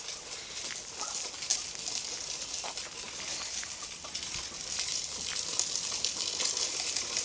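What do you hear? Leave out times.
Footsteps and the rustle and scuffing of a handheld phone while walking outdoors, a steady crackly hiss broken by many small ticks and clicks.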